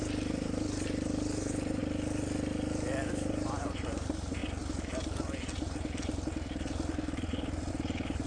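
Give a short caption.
Yamaha Raptor 700R quad's single-cylinder engine running at a steady, loud cruise as it is ridden along a dirt trail, heard from the rider's helmet. The engine note holds nearly one pitch.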